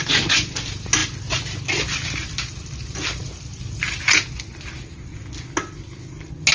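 A metal spoon scraping and knocking inside a stainless-steel pot as cooked rice is scooped out, in scattered clicks and scrapes over a low steady hum.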